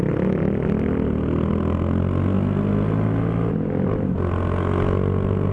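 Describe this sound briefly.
Single-cylinder four-stroke engine of a 2012 Honda CG Fan 150 with an aftermarket Torbal Racing exhaust, heard from on the bike while riding. Its pitch climbs under throttle and drops again through repeated gear changes, with a few short knocks along the way.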